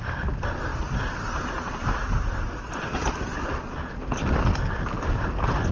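Downhill mountain bike descending at speed: continuous wind rush on the microphone, with the bike rattling and scattered sharp knocks over rough trail.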